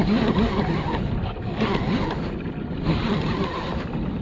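Wind on the microphone and sea water against a kayak, with a Sougayilang round conventional fishing reel being cranked to bring in line, a low whir that pulses a few times a second.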